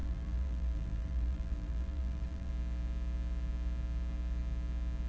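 Steady, low-level electrical mains hum with a faint hiss.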